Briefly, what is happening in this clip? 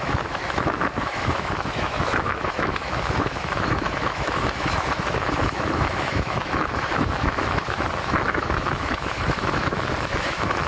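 Steady wind rushing over the microphone of a phone mounted on a road bicycle's handlebars as it rides fast on asphalt.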